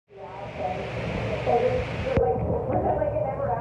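Indistinct, unintelligible talk over a steady hiss; a little over halfway through the hiss cuts off abruptly with a click, and the low talk carries on.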